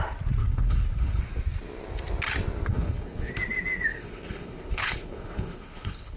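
Tabby cat hissing twice at a dog, two short sharp hisses about two and a half seconds apart, with a brief high whistle-like tone between them.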